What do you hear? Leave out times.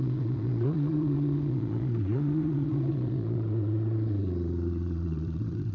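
1978 Honda CB550's inline-four engine under way, rising in pitch through several gear changes, each marked by a sudden drop.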